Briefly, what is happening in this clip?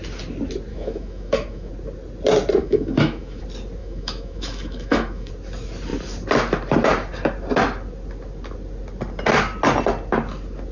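Lidded lacquer bowls, wooden boxes and ceramic dishes handled on a breakfast tray: a string of scattered light knocks and clinks as lids are lifted and dishes set down.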